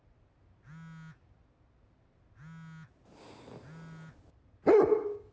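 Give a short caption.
Four short buzzing tones in two pairs.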